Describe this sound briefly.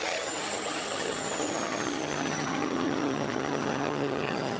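Diesel drag-racing pickup's engine held at high revs on the starting line.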